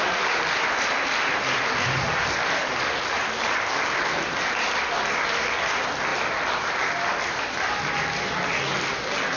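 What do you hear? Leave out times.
Sustained applause from a large concert-hall audience, many hands clapping at once.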